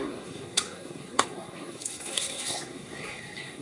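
A little water poured into a steel kadai of chicken cooking in masala, with a couple of sharp clicks partway through.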